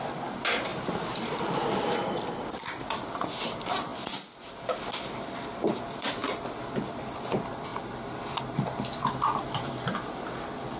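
A string of sharp clicks and taps: a plastic screw cap being twisted off a soda bottle and the bottle and a glass being handled.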